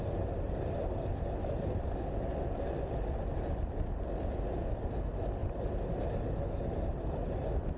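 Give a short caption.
Wind rushing over the microphone of a handlebar-mounted action camera on a fast-moving bicycle: a steady, dense rumble heaviest in the low end.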